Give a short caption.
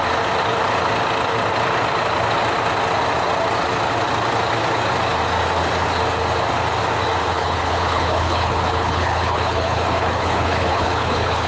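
KiHa 54 diesel railcar idling at a standstill.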